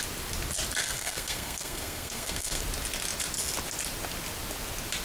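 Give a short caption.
Foil wrapper of a 2023 Topps Series 2 baseball card pack being torn open by hand, crinkling in a string of short, sharp crackles.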